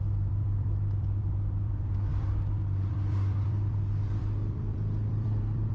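Honda S2000's four-cylinder engine and Skunk2 MegaPower cat-back exhaust, heard inside the cabin while cruising: a loud, steady, low drone at constant revs.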